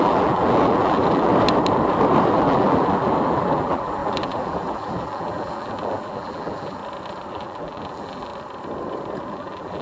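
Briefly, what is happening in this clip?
Riding noise from a motorcycle-mounted camera.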